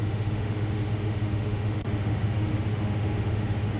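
Grow-tent fans running: a steady low hum with an even hiss above it.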